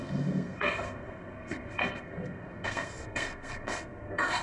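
Kitchen knife scraping and tapping on a wooden cutting board, with a few sharp knocks about a second apart.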